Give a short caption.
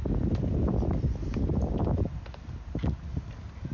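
Outdoor street sound recorded while walking.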